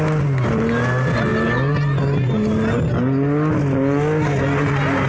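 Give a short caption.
A car being spun in tight doughnuts: its engine held at high revs.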